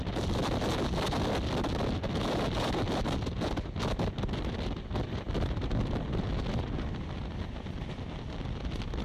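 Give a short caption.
Wind buffeting the microphone held out of a coach of a fast-running express train, over the train's running noise.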